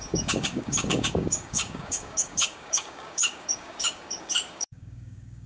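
Red squirrel calling with a rapid series of sharp, high-pitched chirps, about three or four a second, that stop suddenly about four and a half seconds in; a faint low hum follows.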